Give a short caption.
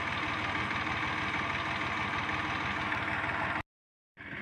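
Massey Ferguson 1035 tractor's three-cylinder diesel engine running steadily as it pulls a land leveler through loose soil.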